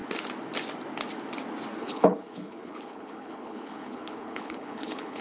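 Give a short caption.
A deck of oracle cards being hand-shuffled overhand, giving bursts of soft flicking and slapping clicks.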